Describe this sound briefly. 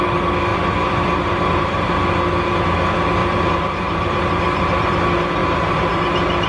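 Metal lathe running at speed, a steady whine over a low rumble.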